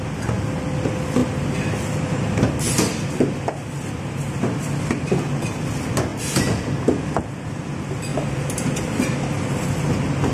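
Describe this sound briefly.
Factory packing-line noise: a steady mechanical rumble with irregular sharp clicks and knocks, and a faint hum that comes and goes.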